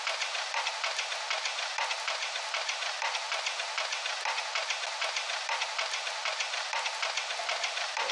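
Vinyl-record surface crackle used as a lo-fi intro effect: a steady high hiss with many small clicks and a louder pop about every second and a quarter.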